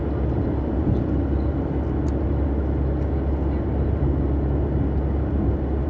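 Steady low rumble of a car driving along the road, engine and tyre noise heard from inside the cabin.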